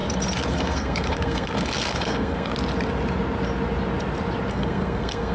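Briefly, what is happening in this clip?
Plastic bag of bolt hardware rustling, with faint scattered clinks of metal washers and nuts being picked out, over a steady low hum.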